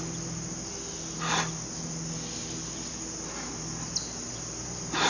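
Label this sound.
breathing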